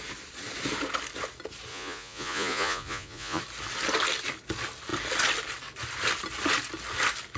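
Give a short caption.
Hands squeezing, pressing and tearing a thick purple 'tofu dregs' textured slime, giving dense wet clicking and crackling.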